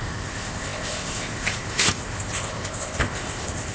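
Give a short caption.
Outdoor background noise: a steady low hum with a few short, sharp clicks scattered through it.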